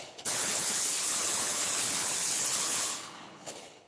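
Yokiji 120 paint sprayer's gun spraying paint onto a wall: an even hiss that starts abruptly about half a second in, holds steady, and dies away after about two and a half seconds.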